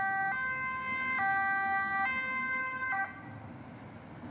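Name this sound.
police siren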